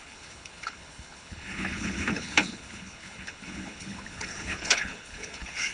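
Water lapping against the side of a drift boat, with several sharp knocks and clicks of gear against the hull.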